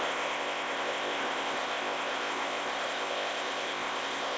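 Genuine Dyson Supersonic hair dryer switched on, coming up to speed within a fraction of a second, then blowing steadily: an even rush of air with a faint high-pitched whine.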